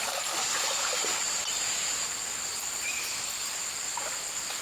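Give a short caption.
Steady high-pitched drone of insects singing.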